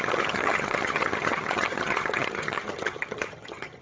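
An audience applauding, many hands clapping, dying away near the end.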